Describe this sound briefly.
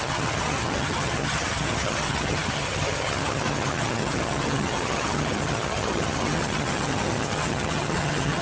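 Muddy floodwater of a wadi in spate rushing past, a steady, even rush of water.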